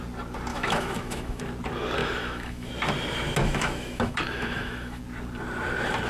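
Cables and plastic connectors being handled and shifted inside a PC case: rustling with a few sharp clicks and knocks, the loudest about halfway through, over a faint steady hum.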